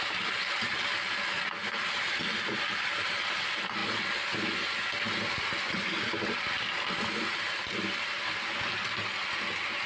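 Green mussels stirred in an aluminium wok with a metal ladle: shells clattering and clicking against each other and the pan over a steady hiss of steam.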